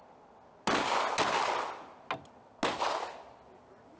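Glock 43 9mm pistol firing Buffalo Bore 147-grain +P hard-cast lead rounds: three sharp shots, the first two about half a second apart and the third about a second and a half later, each trailing off in an echo. A fainter crack comes between the second and third shots.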